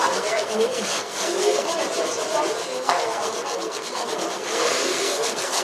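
Fingers scrubbing a shampoo-lathered scalp: a rapid, continuous rubbing of many quick short strokes.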